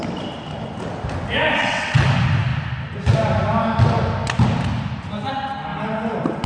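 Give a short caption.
A basketball bouncing and dribbling on a gym court, with short, sharp sneaker squeaks and players' voices echoing in a large hall.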